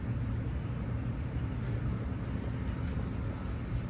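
Steady low rumble of outdoor background noise, with a few faint ticks.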